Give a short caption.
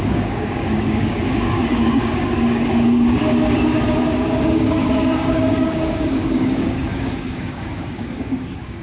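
Sydney Trains Oscar (H set) electric train departing.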